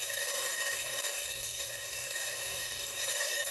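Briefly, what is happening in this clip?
Metal sewing-machine bobbins rattling and clinking against a metal pot as they are shaken about and the leftover thread comes off them.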